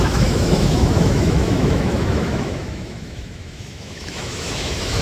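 Ocean surf washing up the beach, fading away in the middle and building again near the end, with wind rumbling on the microphone.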